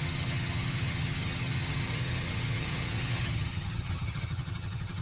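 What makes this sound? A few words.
motorcycle engine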